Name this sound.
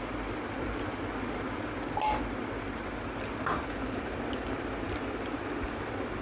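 steel bowl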